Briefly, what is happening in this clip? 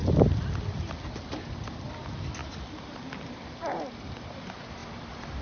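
Footsteps on pavement as people walk.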